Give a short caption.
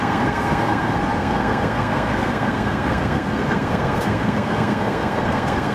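Hankyu 8000 series electric train with Toshiba GTO-VVVF traction equipment running at speed: a steady rumble of wheels on rail with a whine from the drive that slowly sinks in pitch.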